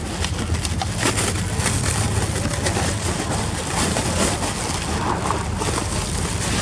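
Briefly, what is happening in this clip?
Forest ambience.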